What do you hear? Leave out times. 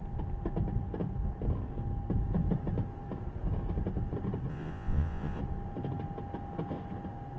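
Alpine coaster sled rolling down its steel tube rails: a continuous low rumble and rattle with a steady whine, and a few sharp knocks.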